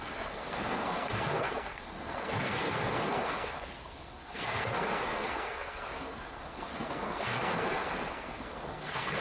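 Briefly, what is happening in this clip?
Ocean surf.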